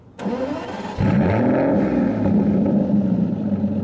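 A car engine starting: a quieter lead-in about half a second in, then the engine catches and revs up a little over a second in and holds at a steady speed.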